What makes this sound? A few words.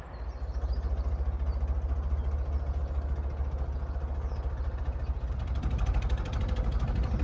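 boat engine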